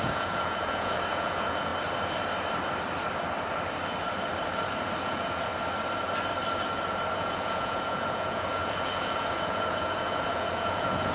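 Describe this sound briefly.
Class 66 diesel-electric locomotive's two-stroke V12 diesel engine running as the locomotive creeps closer, with a steady high whine over the engine note, growing slowly louder.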